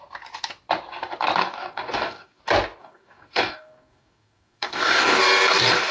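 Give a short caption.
Polaroid One600 instant camera being loaded: plastic rattling and clicks as the film pack goes in, a sharp snap as the film door shuts.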